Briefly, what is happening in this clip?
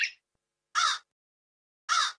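Birdsong: a quick run of about nine high chirps.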